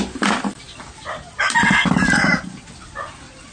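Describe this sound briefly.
Makita electric planer motor running with its drive belt off.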